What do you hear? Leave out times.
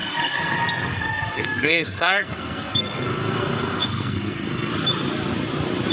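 Motorcycle engines idling with a steady low rumble.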